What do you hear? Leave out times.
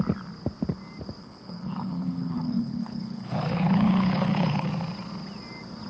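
American bison bulls bellowing in the rut.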